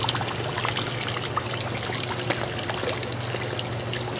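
Garden pond water feature: water pouring and trickling steadily over rocks into the pond, with scattered small splashes.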